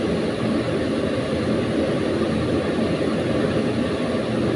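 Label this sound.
gas burner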